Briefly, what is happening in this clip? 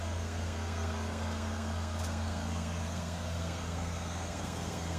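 Bobcat S450 skid steer loader's diesel engine running steadily under work as the loader scoops soil, drives and raises its bucket, giving a deep, even hum.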